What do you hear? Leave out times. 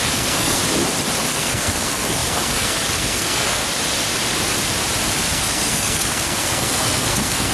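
Heavy thunderstorm rain pouring down in a steady, dense hiss.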